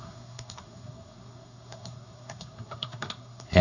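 Computer keyboard typing: a few faint, scattered key taps.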